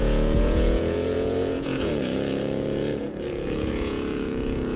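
Car engine accelerating, its pitch climbing and then dropping sharply about two seconds in and again about a second later as it shifts up, then running at a steady pitch.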